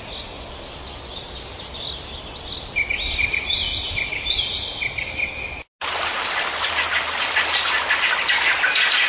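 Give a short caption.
Wild birds chirping and calling, in a sequence of clips cut together: first quick repeated chirps.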